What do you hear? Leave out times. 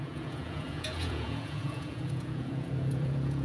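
Metal spatula scraping and clinking against a wok and ceramic plates as fried rice is dished out, in scattered irregular taps over a steady low rumble.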